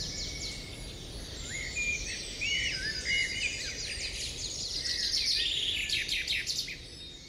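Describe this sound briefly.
Several songbirds singing and calling together.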